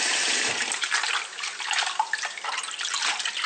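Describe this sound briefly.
Tap water running into a stainless steel basin and splashing as blanched pepper leaves are rinsed and wrung out by hand.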